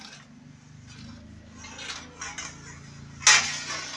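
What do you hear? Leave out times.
Metal baking trays clanking and scraping on the floor of a bakery oven as they are pushed in with a long metal pole.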